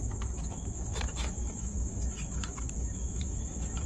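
A few light clicks and taps of plastic instrument-cluster parts being handled and pressed into place by hand, over a steady high-pitched whine and a low hum.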